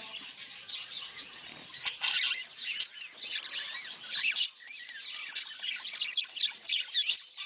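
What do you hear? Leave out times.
Budgerigars chattering and squawking: a dense, unbroken stream of quick high chirps and squawks.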